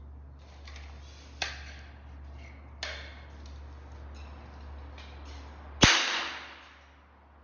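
Toy smoke pistol firing: a sharp, loud pop about six seconds in, with a hiss that fades over about a second. Two smaller clicks come before it, about a second and a half and three seconds in.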